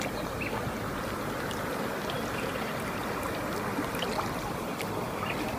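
River water lapping and trickling close by, with scattered faint ticks and a soft knock right at the start.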